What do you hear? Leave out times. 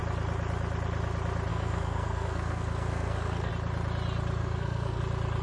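A Kubota compact tractor's diesel engine running steadily and loudly, working a front loader.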